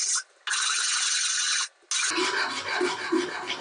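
A flat hand file being pushed across a metal ring clamped in a vise. It makes three long rasping strokes of about a second each, with short pauses between them.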